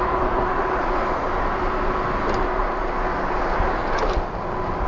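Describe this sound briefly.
Riding noise of a Lectric e-bike on a rough concrete sidewalk: wind on the microphone and tyre rumble, with a faint steady whine and a few light rattles over the sidewalk joints.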